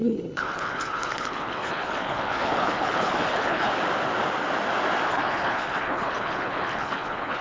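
Surf washing over a rocky shore ledge: a loud, steady rush of breaking water that cuts in suddenly about half a second in, after a moment of muffled underwater sound.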